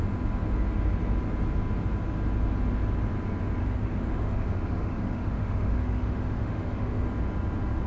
Maribor, station hall - night time
Maribor, Slovenia